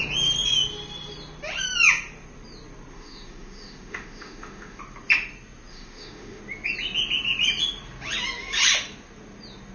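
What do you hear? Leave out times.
Pet rose-ringed parakeet chattering in short squawks and calls, with a couple of held whistled notes, as it mimics sounds on its own.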